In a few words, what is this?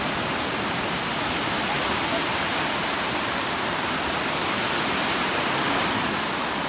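ocean waves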